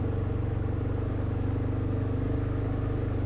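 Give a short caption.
Four-wheeler (ATV) engine running steadily at low speed on a rocky downhill trail.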